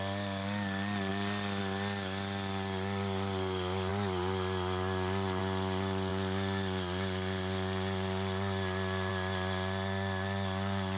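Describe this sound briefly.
The small 5-horsepower engine of a Ching Yee CY80 folding rotary cultivator runs steadily at working speed while its ten rotary tines till the soil.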